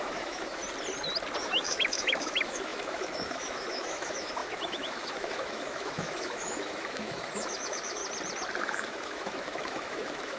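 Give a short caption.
Birdsong over the steady rush of a flowing stream.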